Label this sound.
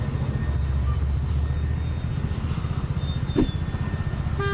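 car horn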